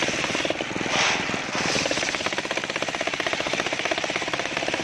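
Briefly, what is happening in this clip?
Engine-driven circular sawmill running steadily, its large blade ripping lengthwise through sengon (albizia) timber.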